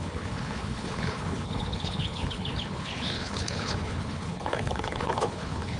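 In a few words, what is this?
songbird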